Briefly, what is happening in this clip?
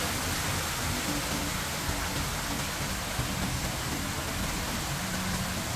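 Steady rushing of falling water.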